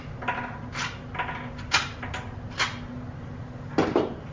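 Sharp clicks and knocks of guns and gear being handled on a shooting-range bench, about five in the first three seconds, then a heavier thump about four seconds in, over a steady low hum.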